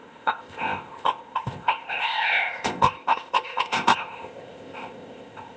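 Chocolate Silkie chicken squawking and clucking in a rapid run of short calls, with one longer squawk about one and a half seconds in, as it is picked up and held by hand; the calls die away about four seconds in.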